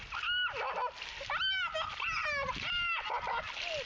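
Water poured from a bucket splashing down over a child's head and onto the ground, with the child giving several short high-pitched squeals at the cold water.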